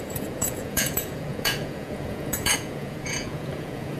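A metal fork clinking against a ceramic bowl and a pot as beaten egg is poured into soup: about eight light, irregular clinks.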